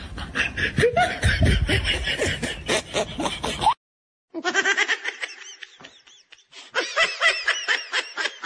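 Laughter in quick repeated bursts. It breaks off abruptly about three and a half seconds in, then starts again.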